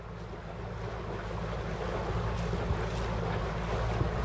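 Wind buffeting the microphone and water rushing past a hull, growing louder, over the steady low drone of a boat's motor.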